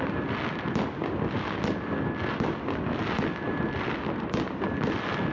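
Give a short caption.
Many fireworks and firecrackers going off at once across a wide area.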